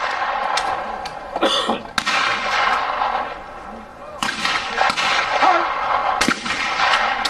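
Shotgun shots on a trap line, three loud ones about two seconds apart, with fainter shots in between.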